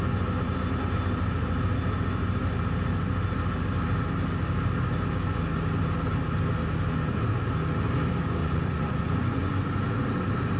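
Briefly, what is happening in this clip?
Street stock race car's engine idling steadily, heard from inside the caged cabin.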